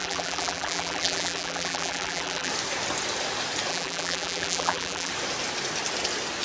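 Steady rain falling on wet pavement, an even hiss with scattered faint drop ticks.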